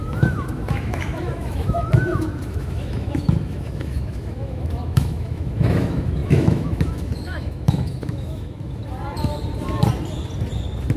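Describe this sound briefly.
Volleyball being struck and bouncing on a hard outdoor court.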